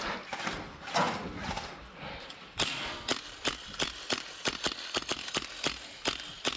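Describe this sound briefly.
Airsoft guns firing in rapid bursts of sharp snapping shots, several runs of them with short pauses between.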